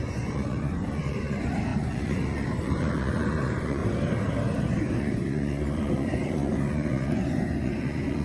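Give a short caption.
Handheld gas blowtorch burning steadily with a continuous rushing flame, singeing the hair off a goat carcass.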